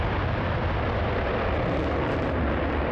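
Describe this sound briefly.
F-15 fighter jet's twin Pratt & Whitney F100 turbofans running at full afterburner on the takeoff roll: a loud, steady, deep rumble with hiss.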